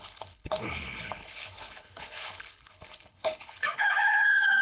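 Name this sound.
rooster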